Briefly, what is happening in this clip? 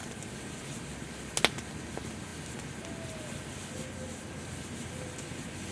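Wood campfire crackling steadily.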